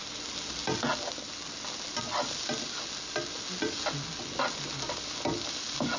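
Chopped broccoli and carrots sizzling in butter in a nonstick skillet, stirred and pushed around with a plastic slotted spatula that scrapes and clicks against the pan again and again.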